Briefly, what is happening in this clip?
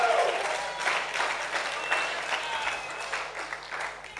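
Audience applauding.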